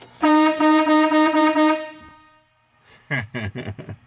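A vehicle horn sounds for about a second and a half as one steady-pitched, pulsing tone. A man then laughs.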